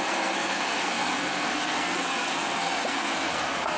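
A large truck crane's diesel engine running steadily as the crane creeps through a tight turn, with two brief rising chirps near the end.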